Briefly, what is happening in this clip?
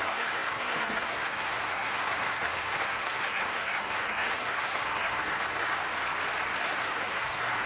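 Large audience applauding steadily.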